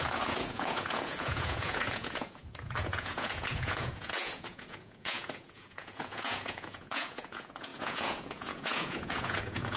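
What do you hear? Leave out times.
Plastic packaging crinkling and rustling as it is handled and pulled apart, with many sharp crackles throughout.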